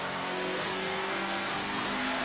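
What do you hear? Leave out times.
Ford 289 small-block V8 racing engine run on an engine dyno: it runs steadily.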